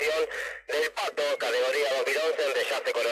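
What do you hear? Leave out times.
Speech only: a voice talking over a thin, telephone-quality line with no low end.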